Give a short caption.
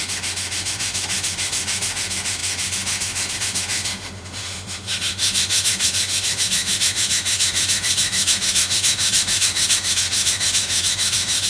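Steel deba kitchen knife stroked rapidly back and forth on a wet whetstone, a continuous gritty scraping that grinds down an edge chipped from cutting bones.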